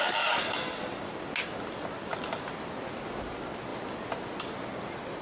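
Magnifying lamp's jointed arm squeaking as it is swung into place, followed by one sharp click a little under one and a half seconds in and a few faint clicks.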